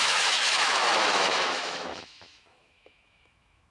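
High-power rocket motor igniting and burning with a loud rushing hiss as the rocket lifts off the pad and climbs. The sound starts abruptly, fades slightly as the rocket climbs, and cuts off a little over two seconds in at motor burnout.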